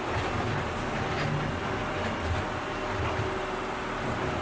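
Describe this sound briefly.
Crawler excavator's diesel engine running steadily with a steady hum and whine, while the bucket works through brick and concrete rubble.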